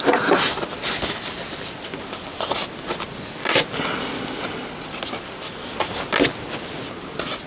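Stiff cardstock cards being handled and laid down on a table: faint rustling, with two sharp taps, one about three and a half seconds in and one near six and a half seconds in.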